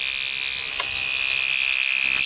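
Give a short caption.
Homemade reversing buzzer, an ordinary relay with a capacitor switching a small round speaker from a 12 V battery, sounding a shrill steady tone.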